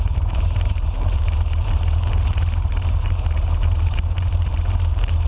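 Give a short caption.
Motorcycle cruising at a steady road speed: the engine running under heavy, steady wind rumble on the handlebar-mounted camera's microphone.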